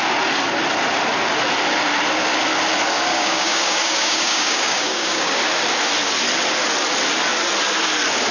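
A field of dirt late model race cars running their V8 engines hard around a dirt oval, a loud, steady din of several engines at once.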